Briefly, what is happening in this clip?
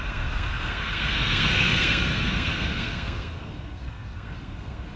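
Airflow buffeting the camera microphone of a paraglider in flight at about 30 km/h.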